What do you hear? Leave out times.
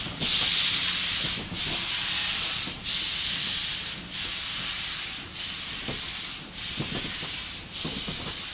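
Reading & Northern 2102, a 4-8-4 steam locomotive, working steam.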